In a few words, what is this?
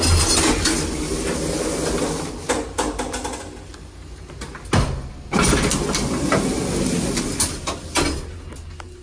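elevator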